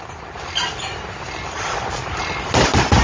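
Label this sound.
stick strikes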